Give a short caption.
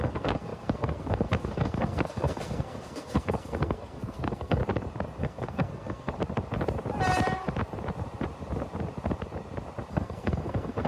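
Passenger train running at speed, heard through an open carriage window.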